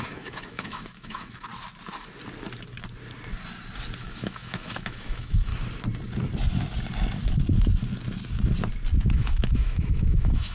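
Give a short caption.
Wood fire crackling.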